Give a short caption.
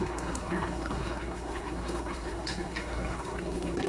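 A covered pot simmering on the hob with a steady low bubbling.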